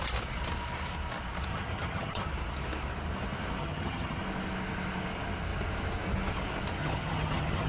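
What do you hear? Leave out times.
Truck's engine and tyres running steadily on a dirt trail, heard from inside the cab as a constant low rumble.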